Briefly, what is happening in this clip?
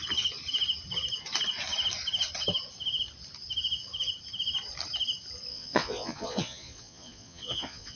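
Night insects chirping.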